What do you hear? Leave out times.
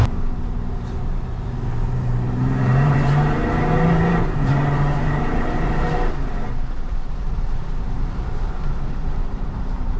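Volkswagen Amarok 3.0 V6 turbodiesel accelerating with its exhaust cutout open.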